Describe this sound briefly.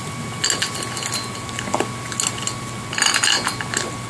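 Puppy eating dry kibble from a bowl: irregular crunches and clicks as the pieces are picked up and chewed.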